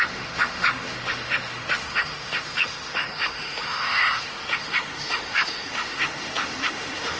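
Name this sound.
duck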